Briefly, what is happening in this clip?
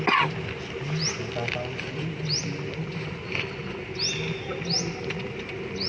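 Birds chirping.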